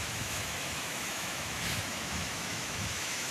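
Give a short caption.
Sea surf breaking and washing up a sand beach, a steady rushing hiss, with wind buffeting the microphone in irregular low rumbles.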